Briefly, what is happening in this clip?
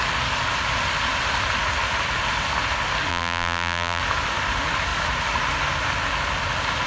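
Steady, dense din of a huge murmurating starling flock, its massed chattering calls and wingbeats running together into one continuous rush, with a low rumble underneath.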